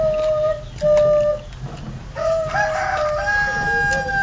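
A rooster crowing: two short, steady-pitched calls, then a longer crow from about halfway in that steps up in pitch and holds.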